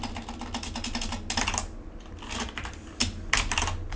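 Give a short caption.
Computer keyboard being typed on.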